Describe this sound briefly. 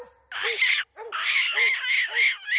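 Hunting hound barking treed: a few spaced barks.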